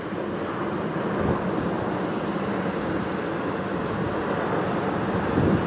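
Steady rushing of sea surf, mixed with wind, swelling slightly now and then.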